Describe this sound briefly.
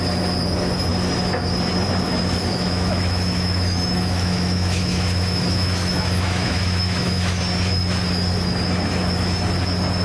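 Heavy industrial feed machinery with a gear drive running continuously and loudly.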